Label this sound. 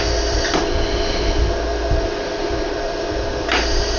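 laser welder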